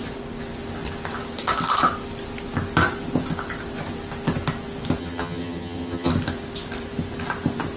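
Poodle gnawing a beef bone: faint, scattered crunches and clicks of teeth on bone, with a short burst of crunching about two seconds in and a sharp crack about a second later.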